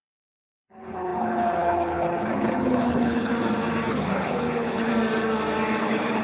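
Engine running steadily with a slowly falling pitch, starting suddenly about a second in.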